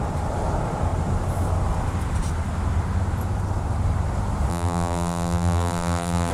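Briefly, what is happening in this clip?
Steady low outdoor rumble, with a few light clicks as rubber-jacketed copper cables are shifted by hand in a metal bin.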